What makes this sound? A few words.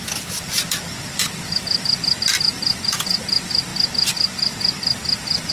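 insect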